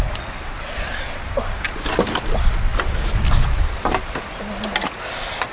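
Dry wooden sticks being handled and snapped for firewood: a scattered series of sharp cracks and knocks, over a low rumble.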